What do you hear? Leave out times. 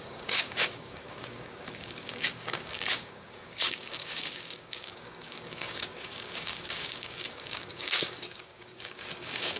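Dry corn husks being torn and stripped off an ear of corn by hand, a knife helping to pry them loose: irregular crackling and rustling with sharp tearing sounds.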